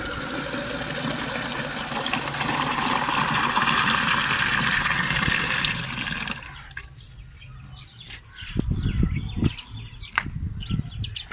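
Tap water pouring into a metal pot and filling it, a steady splashing rush that cuts off about six and a half seconds in as the tap is closed. After that come uneven low rumbling and scattered clicks as the pot is handled.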